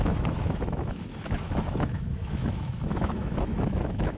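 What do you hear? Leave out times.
Loud wind buffeting the microphone of a skier moving fast downhill, with the hiss and scrape of skis carving on packed snow.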